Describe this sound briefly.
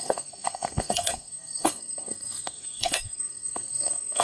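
Scattered clicks and knocks from a fishing rod and spinning reel being handled, over a steady high buzz of forest insects.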